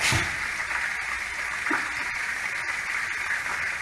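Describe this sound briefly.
Chicken frying in hot oil: a steady sizzle.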